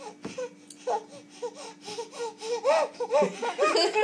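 Baby giggling: a run of short laughs that grow louder toward the end.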